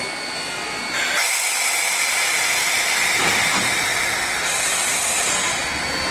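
Steady hiss from the steam locomotive, stepping up suddenly about a second in and holding, brighter for about a second near the middle.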